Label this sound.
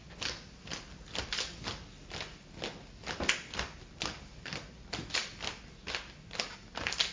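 hand claps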